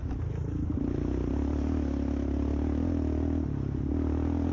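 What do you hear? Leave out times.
Yamaha Raptor quad's engine pulling hard under full throttle over a rough woods trail.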